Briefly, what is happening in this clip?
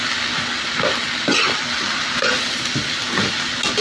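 Shredded cabbage sizzling as it is stir-fried in a pan, with a metal utensil scraping and clacking against the pan in irregular strokes.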